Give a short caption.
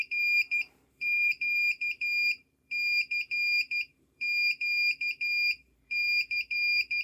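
Small breadboard buzzer driven by an Arduino Nano beeping out Morse code.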